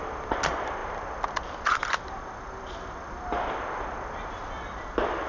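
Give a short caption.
Airsoft gunfire: a few sharp cracks.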